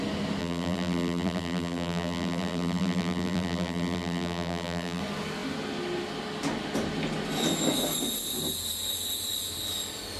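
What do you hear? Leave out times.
A 2012 SMW traction elevator car travelling down a deep shaft, giving a steady hum of several pitched tones with a few clicks along the way.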